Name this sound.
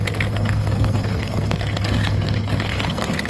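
bicycle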